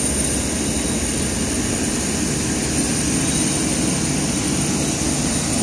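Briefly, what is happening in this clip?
Steady jet turbine noise: a continuous whine with a high held tone over low rumble.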